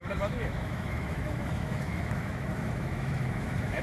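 Steady low rumble of road traffic on a street, with faint voices.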